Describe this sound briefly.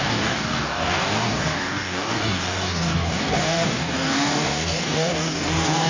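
Motocross dirt bike engines revving hard and backing off as the bikes race around the track. The pitch climbs and drops again and again, with several engines overlapping.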